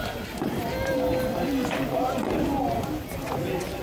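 Tennis racket striking an orange low-compression ball twice, about two seconds apart, the second hit the louder, as in a rally on a clay court. People talk in the background throughout.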